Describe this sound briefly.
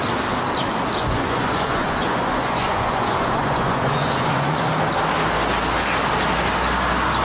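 Outdoor ambience: many short, high bird chirps over a steady background rush.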